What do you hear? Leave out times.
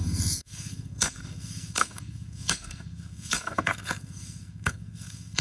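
Machete blade chopping into wood on a wooden stump, splitting kindling.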